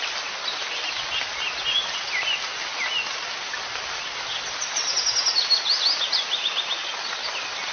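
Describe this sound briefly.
Steady soft rain hiss with small songbirds chirping over it in quick chirps and short descending trills.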